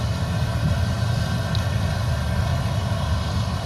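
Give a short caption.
Claas Lexion 770 TT combine harvester running steadily as it cuts and threshes rapeseed: a continuous low rumble with faint steady high tones over it.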